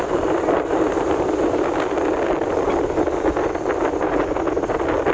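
Steady rush of wind over the microphone, mixed with motorcycle engine and road noise while riding along at speed.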